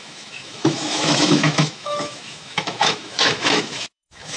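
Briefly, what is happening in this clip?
Clear plastic bottle being worked against a concrete-block wall: irregular knocks, taps and scrapes in several short clusters.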